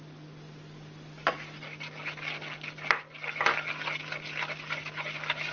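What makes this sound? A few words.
stirring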